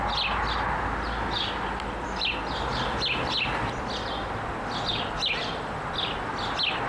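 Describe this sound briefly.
A small bird chirping over and over.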